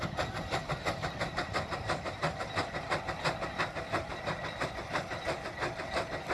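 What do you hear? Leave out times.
150 HP Case steam traction engine working hard under load, pulling a 24-bottom plow.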